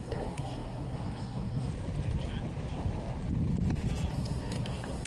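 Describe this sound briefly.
A Clydesdale heavy horse's hooves and a set of harrows dragging through dry ploughed soil, with scattered sharp clicks from the trace chains and harness.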